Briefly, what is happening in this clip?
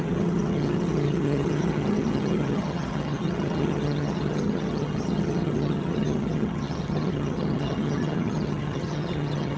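Road traffic noise.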